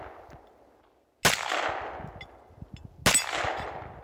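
Two gunshots about two seconds apart, fired at hanging steel plate targets. Each is a sharp crack followed by a long echo that fades away. The echo of an earlier shot dies out at the start.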